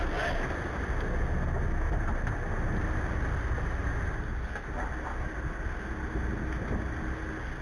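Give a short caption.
Cabo 40 sportfishing boat's engine running steadily under way, a dense low rumble mixed with wind buffeting the microphone and water rushing along the hull.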